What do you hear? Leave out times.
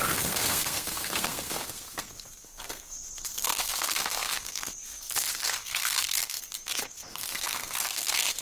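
Young spiny bamboo shoots being snapped off and their dry sheaths torn away by gloved hands: a dense run of crackling, crunching and ripping.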